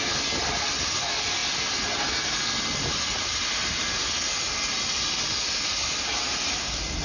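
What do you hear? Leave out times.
Steam locomotive 3526, a NSW 35 class, hissing steam as it moves off.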